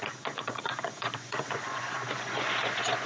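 Computer keyboard typing: a quick, irregular run of keystrokes entering a short two-word name.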